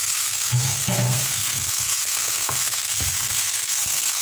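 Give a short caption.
Chopped onions, curry leaves and freshly added green ground paste sizzling steadily in hot oil in a non-stick frying pan, stirred with a wooden spatula.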